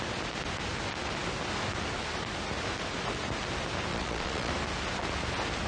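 Steady hiss with faint, scattered crackles and clicks: the surface noise of an old 1930s optical film soundtrack in a silent stretch.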